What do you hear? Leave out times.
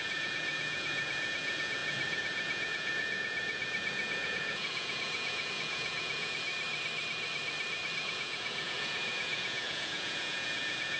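Fire hydrant flowing wide open through hoses and water diverters, a steady rush of water spraying onto pavement.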